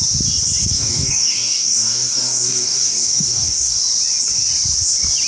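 A steady high-pitched insect drone with a faint regular pulse, carrying on without a break. Irregular low thuds and rustles sit underneath it.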